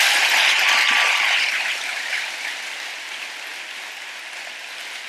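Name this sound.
applause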